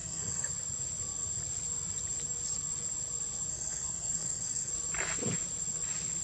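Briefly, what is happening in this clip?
Steady high-pitched insect drone from cicadas or crickets.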